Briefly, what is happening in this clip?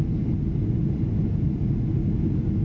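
Steady low drone of a jet airliner's engines and rushing airflow, heard inside the passenger cabin.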